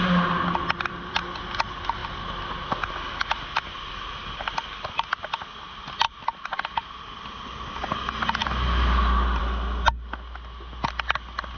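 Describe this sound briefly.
Steady rain and wet-road traffic with many scattered clicks.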